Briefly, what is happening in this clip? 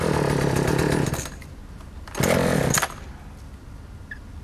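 Chainsaw engine sounding in repeated loud bursts with quieter gaps between.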